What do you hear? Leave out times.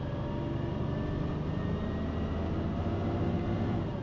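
Transbus Enviro500 bus's Cummins ISMe straight-six diesel and Voith DIWA864.3E automatic gearbox, heard from inside the passenger cabin.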